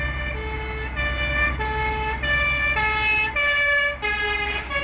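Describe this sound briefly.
Swiss fire brigade vehicle's two-tone siren, alternating steadily between two notes.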